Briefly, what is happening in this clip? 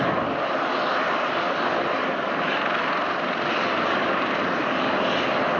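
Airbus Helicopters H225 Super Puma's twin turboshaft engines and main rotor running steadily on the ground: a loud, even turbine whine over rotor noise, ahead of take-off.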